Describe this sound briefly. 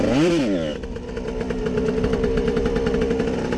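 1992 Honda CR125's single-cylinder two-stroke engine revving while the dirt bike is ridden.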